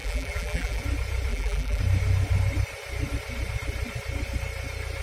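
Low, steady rumble of a car engine idling, heard from inside the cabin, with a faint steady whine above it.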